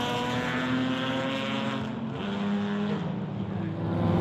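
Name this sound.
race car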